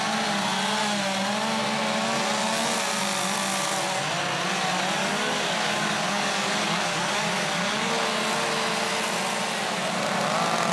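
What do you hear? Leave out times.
Several chainsaws fitted with carving bars running at once as they cut wood, their engine pitches rising and falling independently.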